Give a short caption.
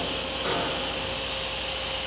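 Running HDPE pipe extrusion line.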